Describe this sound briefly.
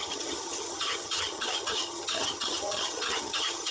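Fried rice (nasi goreng) stir-frying in a large metal wok: a steady sizzle, broken by runs of quick clanks and scrapes as a metal spatula and ladle strike the wok.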